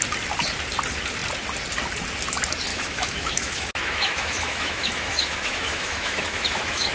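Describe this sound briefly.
Steady patter of rain falling on water, with scattered single drops splashing.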